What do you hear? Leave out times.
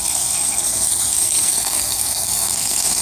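Garden hose spraying a steady jet of water that splashes over alpacas.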